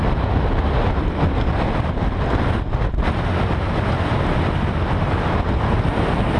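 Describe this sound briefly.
Wind rushing over the microphone of an onboard camera on a Bergamont BigAir 6.1 downhill mountain bike descending fast over loose rocky gravel, with the tyres crunching and the bike rattling as a run of small clicks.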